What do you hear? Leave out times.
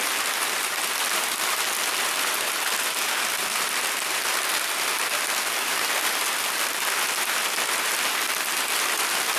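Steady rain falling, an even hiss of drops that keeps on without a break.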